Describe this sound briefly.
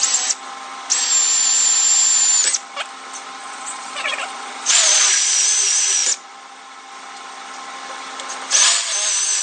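Electric hand drill boring holes through a steel caster mounting plate held in a vise, its bit lubricated with cutting oil.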